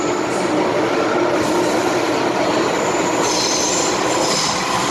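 An MTR M-Train heard from inside the car as it runs through a tunnel: a steady rumble of wheels on the track, with two short, high wheel squeals about three and a half seconds in and again a second later.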